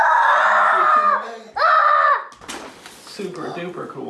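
A young child screaming twice: one long high-pitched scream, then a shorter one, each dropping in pitch as it ends. Quieter voices follow.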